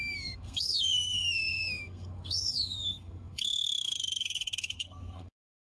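Dolphin calls: a steady high whistle, then two whistles that sweep up and fall away, then a buzzy rapid-pulsed call lasting about a second and a half. A low rumble of underwater recording noise runs beneath them and stops with the calls.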